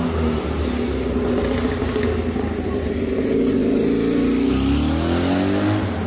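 Engine of a nearby road vehicle running, then accelerating with a rising engine note about four seconds in.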